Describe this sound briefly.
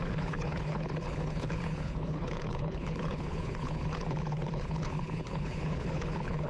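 Riding noise from a mountain bike descending dirt singletrack.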